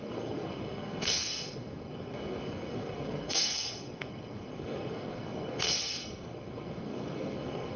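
Shots from a shrouded FX Revolution .22 semi-automatic PCP air rifle, fired one after another about every two and a quarter seconds: four sharp reports, the last right at the end, each with a short fading tail. The report is quieter than the crack of an unshrouded gun.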